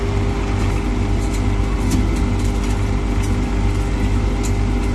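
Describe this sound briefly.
Penguin-brand ice maker running.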